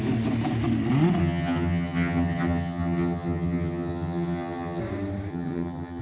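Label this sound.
race car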